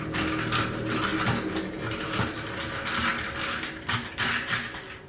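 A spoon stirring a drink in a cup, with quick repeated scraping and clinking strokes about three times a second that stop near the end.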